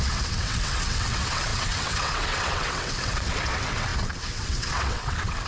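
Wind buffeting the action camera's microphone during a downhill ski run, a heavy steady rumble, with skis hissing and scraping over packed snow, swelling about one and a half seconds in and again near the end.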